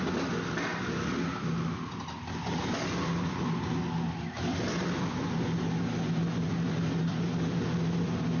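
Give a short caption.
Twin-turbocharged engine of a 2023 Ford F-150 running on its first start-up after a TH400 swap.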